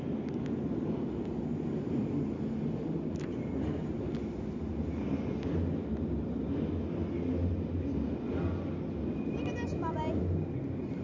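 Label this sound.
subway train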